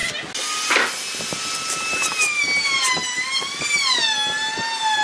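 Cordless drill and driver motor whining as it bores and drives screws into pine, its pitch rising and wavering with trigger and load, with a sharp knock about a second in and a few small clicks.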